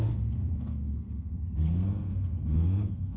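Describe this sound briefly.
Rock-crawling Toyota pickup's engine running steadily under load as it climbs boulders.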